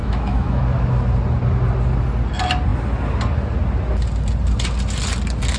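Hands fitting a brake caliper's anti-rattle spring, with light metal clicks and taps, then a run of crinkling as a small plastic parts bag is handled near the end. A steady low hum runs underneath.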